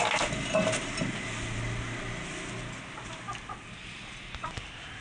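Domestic chickens clucking, mostly in the first second or two, then fading.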